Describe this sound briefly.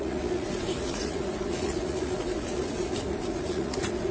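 A block of gym chalk being crushed and crumbled by hand into a bowl of water, giving scattered crunches and sharp snaps.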